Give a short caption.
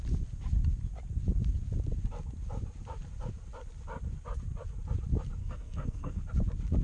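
Vizsla panting quickly and rhythmically while running, heard up close from a camera strapped to its back, over a low rumble and thumping of the harness-mounted camera jostling as it moves.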